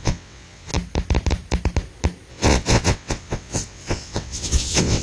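Quick, irregular clicks and taps of small plastic toy figures being handled and knocked against a board, some in close clusters.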